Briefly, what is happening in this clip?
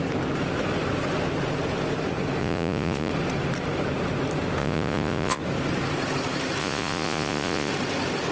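Idling engine of a 2008 Chevrolet Silverado 2500HD, a 6.6-litre LMM Duramax V8 turbodiesel, running steadily.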